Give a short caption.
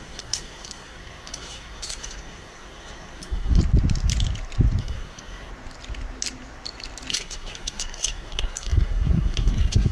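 Small clicks and rustles of toy robot parts being handled and fitted together.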